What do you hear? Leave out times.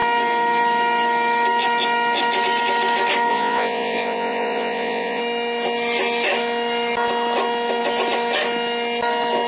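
Makita cordless impact driver running, driving screws into the corners of a hardwood frame. A steady hum of several tones runs under it, with scattered sharp clicks.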